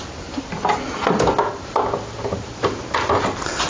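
Irregular knocks and clunks of wood and tools being handled, about eight sharp taps spread unevenly over a few seconds, with no power tool running.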